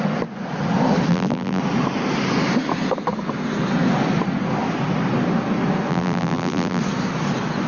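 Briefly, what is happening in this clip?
Steady hum of road traffic.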